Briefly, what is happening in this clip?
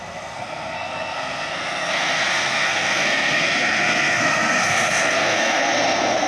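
Radio-controlled model jet on its take-off run. A thin whine rises in pitch as the engine winds up.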